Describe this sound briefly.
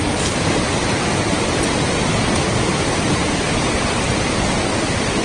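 Steady rush of a valley stream's running water.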